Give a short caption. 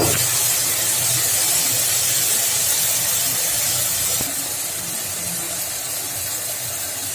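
Spice paste (onion, garlic-ginger paste and ground spices) frying in hot oil with fenugreek seeds in a kadhai: a steady sizzling hiss that slowly dies down.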